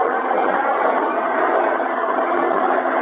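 Boeing 727's Pratt & Whitney JT8D turbofans at takeoff power as the jet rolls down the runway away from the listener: a steady jet noise with no distinct tones.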